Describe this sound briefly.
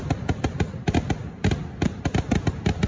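Vedikettu fireworks barrage: a dense, rapid string of firecracker bangs and aerial shell bursts that runs almost without pause.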